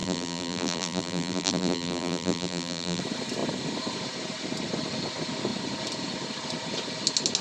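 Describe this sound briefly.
Steady mechanical hum with scattered small clicks and rustles from hands binding and fitting parts of a homemade wooden slingshot rifle.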